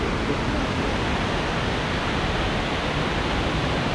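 Loud, steady rushing of a waterfall.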